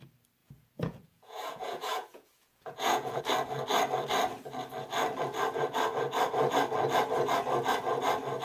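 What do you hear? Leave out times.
A hand file rasping a mahogany handle block clamped in a bench vise. A few short knocks come first.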